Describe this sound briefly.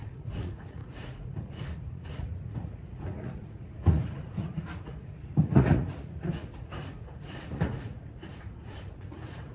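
Leaves and twigs of a starfruit tree rustling and brushing against a handheld phone as it is pushed through the branches.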